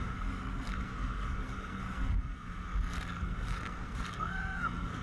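Yamaha WaveRunner personal watercraft running steadily at speed over choppy water, its engine a constant hum under wind buffeting and water noise on the microphone.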